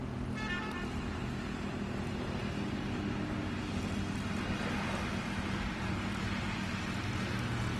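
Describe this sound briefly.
Twin-turboprop Beechcraft King Air 350 flying overhead: a steady propeller drone with several low held tones that swell and fade as it passes.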